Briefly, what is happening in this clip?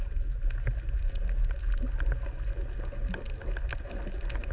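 Underwater sound at a coral reef picked up by a GoPro below the surface: a steady low rumble of moving water with a constant scatter of tiny crackling clicks.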